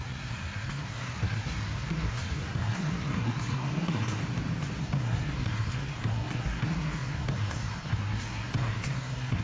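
A football being juggled keepy-uppy style, with a steady run of soft kicks off the foot about two a second, starting about one and a half seconds in.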